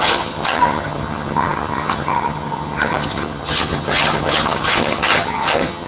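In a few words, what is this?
ratchet wrench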